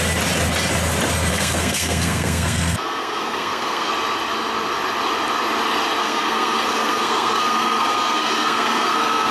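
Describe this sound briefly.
Heavy freight train of 2TE116 twin-section diesel locomotives and loaded hopper wagons rolling past close by, wheels clattering over rail joints with a deep rumble.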